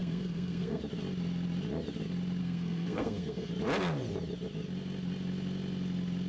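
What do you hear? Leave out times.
BMW S1000RR inline-four sportbike engine breathing through an SC Project GP70-R titanium slip-on muffler.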